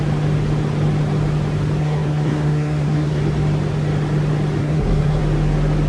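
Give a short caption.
Steady low hum with an even hiss underneath, constant and unchanging.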